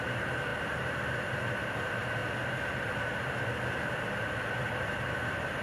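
Nuri third-stage 7-ton-class kerosene–liquid-oxygen rocket engine firing steadily during a long-duration hot-fire test, a loud continuous rush of exhaust and steam with a high hiss running through it. Part of the middle of the noise falls away shortly before the end.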